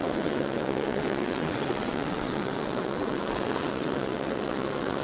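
Steady rush of river water, an even continuous noise with no breaks.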